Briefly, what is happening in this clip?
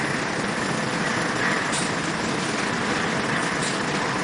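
Steady machinery noise of a running bag-palletizing line, roller conveyors and a robot palletizer working, with a faint steady hum and about seven short sharp clicks and knocks scattered through it.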